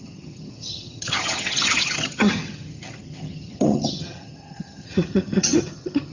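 Water poured into a pot of raw snakehead fish, pickled bamboo shoots and herbs, splashing for about a second and a half starting just over half a second in. A sharp knock follows near the middle, then a few light knocks.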